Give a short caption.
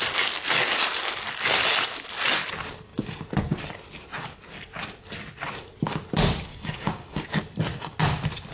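Hands in disposable plastic gloves kneading soft bread dough on a silicone mat: the gloves crinkle and the dough is pressed and folded in a run of strokes.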